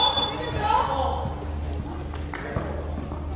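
Loud shouted voices in the first second or so, then a basketball bounced several times on a tiled sport court during play.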